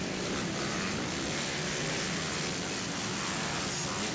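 Motocross dirt bikes racing past on a dirt track, their engines revving hard in a loud, continuous engine noise that rises and falls.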